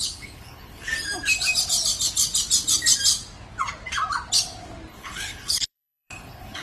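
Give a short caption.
Birds calling.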